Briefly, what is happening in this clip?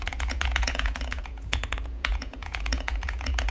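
Typing on an Acrylic67 custom mechanical keyboard with lubed Alpaca linear switches.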